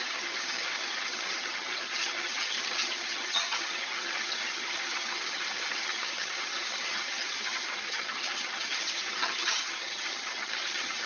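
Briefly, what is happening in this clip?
Pork chop frying in hot oil in a covered Presto deep fryer: a steady sizzle, with four louder pops spread through it.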